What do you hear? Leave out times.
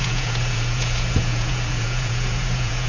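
Steady low hum of room tone with faint taps and rustles of gloved hands handling a paint bottle and tilting a canvas.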